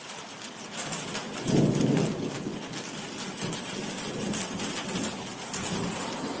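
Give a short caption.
Heavy rain falling steadily with rumbling thunder.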